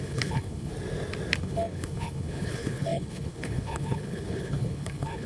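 Nokia 7100 Supernova keypad tones: about eight short, quiet beeps at two pitches, one for each press of the navigation key while stepping through the menus. Faint sharp clicks of the keys are heard between them.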